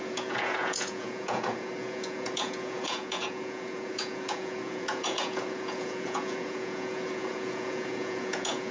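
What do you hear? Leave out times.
Router collet wrenches clinking against the collet nut and spindle as the router's dovetail bit is loosened and changed for a straight bit: irregular sharp metallic clicks and clinks, with a steady hum underneath.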